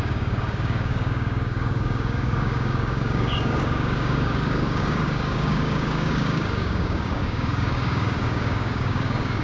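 Motorcycle engine running steadily, its pitch rising briefly a little past halfway and then settling lower.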